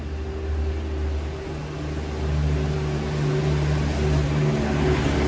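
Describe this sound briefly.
A steady low mechanical hum.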